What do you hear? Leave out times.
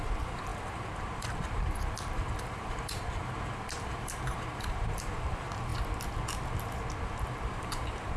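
A person eating rice with dal and fried fish by hand: chewing and wet mouth sounds, with many small clicks scattered throughout, over a steady background hum.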